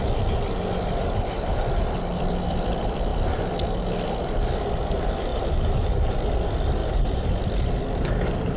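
Steady wind rush on the microphone and tyre noise from a road bike being ridden along a paved street, with one short tick about halfway through.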